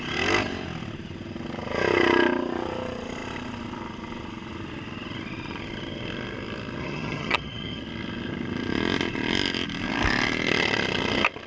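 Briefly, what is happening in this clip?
Honda CRF230F dirt bike's single-cylinder four-stroke engine revving up and down repeatedly as it rides a rough dirt trail. A few sharp knocks are heard along the way.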